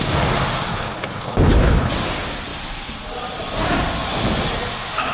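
BMX bike tyres rolling on a concrete bowl, with one hard thump of the bike hitting the concrete a little under one and a half seconds in, echoing in a large hall.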